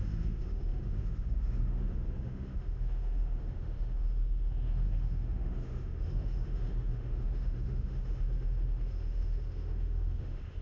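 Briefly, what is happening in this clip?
A river passenger boat's engine running steadily: a deep, continuous rumble with a steady hum over it.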